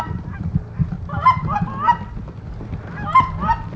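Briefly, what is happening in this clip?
Geese calling overhead: short, high yelping calls in about five bursts of two or three, over a low rumble.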